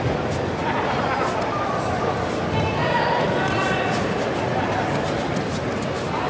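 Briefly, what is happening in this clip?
Large sports-hall ambience with a few voices shouting out across the hall, and light slaps and thuds of bare feet and gripping hands on the judo tatami as two judoka fight for grips.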